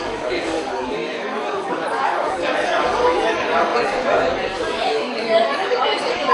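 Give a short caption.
A man talking continuously, with chatter from other people in the background.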